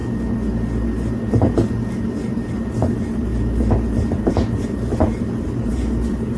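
Fingers rubbing a crumbly milk-powder dough mixture in a ceramic bowl: scattered short scrapes and taps against the bowl from about one and a half seconds in, over a steady low hum.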